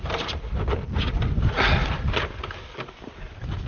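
A clear corrugated Tuftex PolyCarb polycarbonate panel crackling and rustling as it is twisted by hand, with the loudest crackle about two seconds in.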